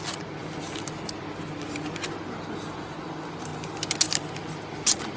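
Baseball trading cards being handled and flipped through: short, sharp clicks and rustles, with a quick cluster about four seconds in, over a steady low hum.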